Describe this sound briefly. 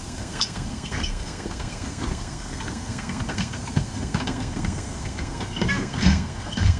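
Narrow-gauge steam train pulling away: a steady low rumble with scattered metallic clicks and clanks from the wheels and stock on the track.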